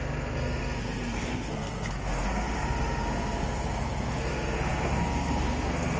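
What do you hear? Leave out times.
Shantui SD16 crawler bulldozer's diesel engine running under load as its blade pushes against an uprooted tree's root ball.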